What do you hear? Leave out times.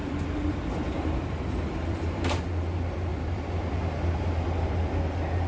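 First-generation MTR M-Train electric multiple unit heard from inside a car as it gathers speed.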